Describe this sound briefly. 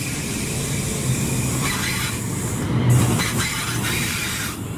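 A train passing along the line with loud wheel-on-rail rumble.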